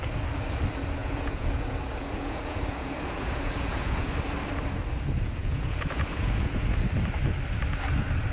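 Wind buffeting the action camera's microphone during a fast mountain-bike descent: a steady, loud, gusting low rumble with a hiss of rushing air.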